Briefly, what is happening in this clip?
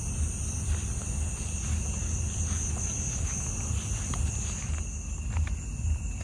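Steady night chorus of crickets and other insects, with a few soft footsteps on grass and gravel.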